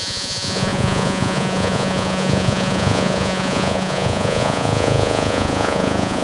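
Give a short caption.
Bell 429 helicopter running on the ground with its rotors turning, its turbines giving a steady high whine.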